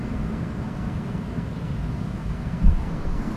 Soundscapes > Urban
Air vent with verb
An air vent with added reverb from a DAW